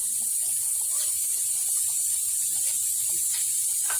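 Steady high hiss of semolina, ghee and water cooking in a kadhai, with a few light scrapes of a slotted spatula stirring it near the end.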